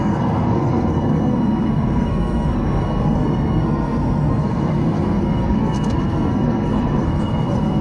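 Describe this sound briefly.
Cabin noise of a Boeing 737 moving on the ground, heard from a window seat over the wing: a steady jet-engine roar and rumble.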